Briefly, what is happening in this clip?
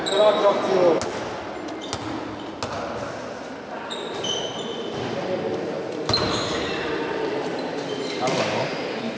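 A handball bouncing on a wooden sports-hall floor during play, mixed with players' voices calling out, all echoing in the large hall.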